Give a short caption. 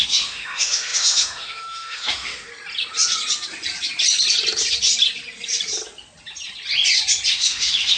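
Red avadavats (strawberry finches) chirping and twittering in a cage, in bouts of rapid high chirps separated by short pauses.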